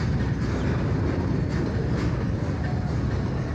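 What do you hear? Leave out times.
Freight train wagons rolling past, their wheels clacking over the rail joints in a steady run, with a few brief high wheel squeals.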